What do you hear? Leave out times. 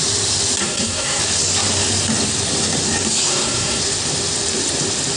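Browned potato cubes frying in mustard oil in a karahi, giving a steady sizzle. A metal spatula scrapes and clicks against the pan as the pieces are stirred and lifted out, with a few louder knocks now and then.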